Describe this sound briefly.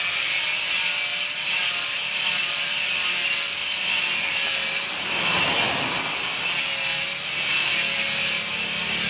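Handheld power grinder running against a granite countertop slab: a steady, high hissing whir with a slightly wavering motor tone.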